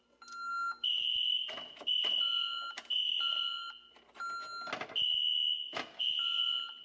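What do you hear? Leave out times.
Fire alarm notification appliances sounding in the code-3 temporal pattern.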